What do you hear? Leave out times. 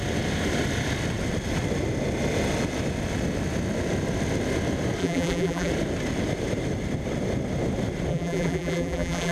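1985 Honda CBX 750P's inline-four engine running steadily at road speed, under wind and road noise on the bike-mounted camera's microphone.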